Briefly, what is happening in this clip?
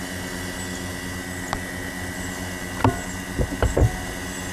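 DJI Phantom 3 quadcopter's motors and propellers spinning at idle with a steady hum.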